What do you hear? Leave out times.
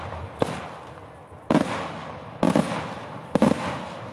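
Daytime fireworks.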